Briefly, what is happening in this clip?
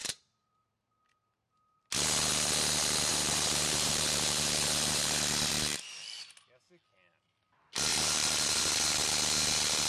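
DeWalt DCF850 cordless impact driver hammering on a lug nut in four runs.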